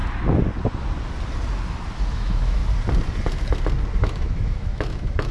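A fist knocking on a painted metal door, about eight raps in quick succession starting about halfway in, over a steady low rumble of wind on the microphone.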